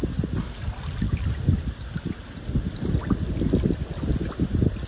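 Wind buffeting a clip-on microphone: an uneven low rumble that surges and drops with each gust.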